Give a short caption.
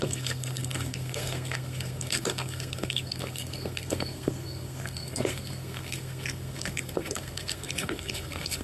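A domestic cat chewing and crunching food from a ceramic bowl, with scattered sharp crunches and clicks.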